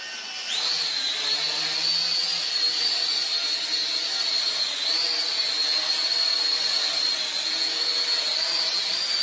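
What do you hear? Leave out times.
Holy Stone HS110D quadcopter's motors and propellers whining, first spinning at a lower level on the ground.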